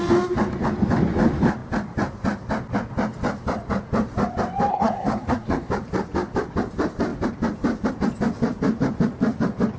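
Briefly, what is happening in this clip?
Steam locomotive hissing steam briefly.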